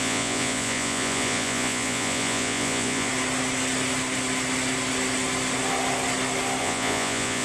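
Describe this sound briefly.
Horizontal slot-mortising machine running steadily with a constant hum, its rotating bit milling a slot into the edge of a clamped wooden door-frame piece.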